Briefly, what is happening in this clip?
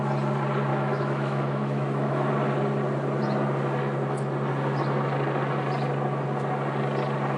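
Helicopter hovering overhead: a steady drone with an even low hum that holds its pitch.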